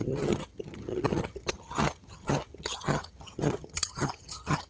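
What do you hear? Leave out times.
Refrozen shaved ice being bitten and chewed: a steady run of sharp, crunchy bites and chews, one after another, with no pause.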